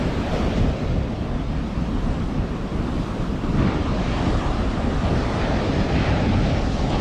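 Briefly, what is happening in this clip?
Ocean surf breaking and washing up the beach, a continuous rushing that swells and eases with the waves, with wind rumbling on the microphone.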